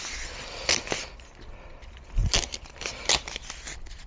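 Masking tape being pulled off the roll and laid along a natural-stone windowsill: a short tearing hiss at the start, then a few sharp clicks and crackles as the tape is handled and pressed down.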